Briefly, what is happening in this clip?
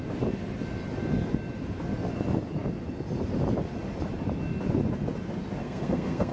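Double-stack container train rolling past: its well cars rumble steadily, with wheels clattering over the rail joints. A faint, thin, high squeal comes in now and then.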